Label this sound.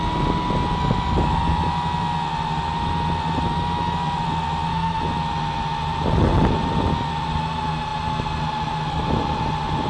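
drone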